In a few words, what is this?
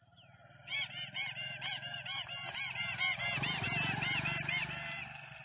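motorcycle horn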